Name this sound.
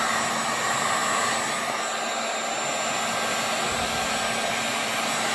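hot-air blower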